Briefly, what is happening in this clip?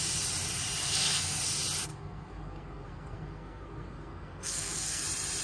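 Airbrush spraying paint in a steady hiss.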